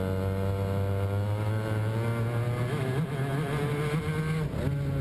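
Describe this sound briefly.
Club 100 racing kart's two-stroke engine heard onboard at race speed, its pitch rising on the straights and dropping several times as the driver lifts and brakes for corners.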